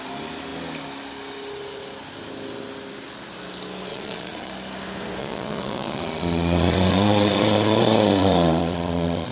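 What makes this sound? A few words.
car engine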